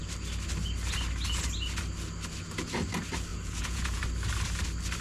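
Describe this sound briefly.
Paint roller on an extension pole rolling paint onto rough T1-11 plywood siding, an irregular crackle with each stroke, over a steady low rumble. Insects chirp in short runs.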